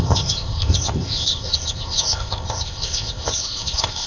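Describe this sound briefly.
Chickens.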